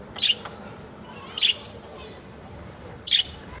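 A small bird chirping three times, short high chirps spaced one to two seconds apart, over a faint steady room background.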